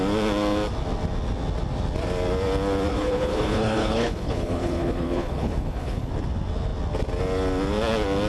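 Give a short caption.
Two-stroke dirt bike engine being ridden, its pitch climbing and dropping over and over as the throttle is opened and shut, over a constant low rumble.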